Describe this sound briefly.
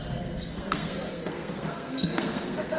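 Badminton rallies in an echoing sports hall.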